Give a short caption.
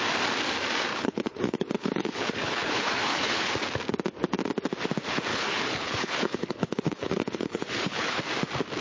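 Fireworks display in full barrage.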